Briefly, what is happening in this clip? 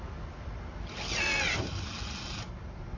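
Cordless rivet tool's motor running in short bursts as it pulls blind rivets through a Lexan panel.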